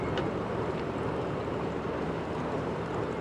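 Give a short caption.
SM-2 railway snow-removal train at work, a steady rushing mechanical noise.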